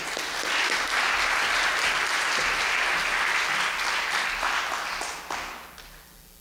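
Audience applauding: a few scattered claps build into full applause that dies away about six seconds in.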